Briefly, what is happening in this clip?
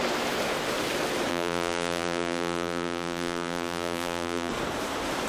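Choppy water and a boat's wake rushing, with the steady hum of an outboard engine underneath. The hum comes first from a single Yamaha 175 hp outboard pushing a center-console boat through rough water.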